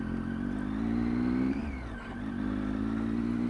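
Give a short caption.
Triumph Tiger 800 XCx motorcycle's three-cylinder engine under way. Its pitch rises and falls in repeated waves as the throttle is opened and closed.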